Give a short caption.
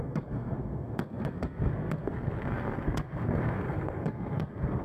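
Aerial fireworks display.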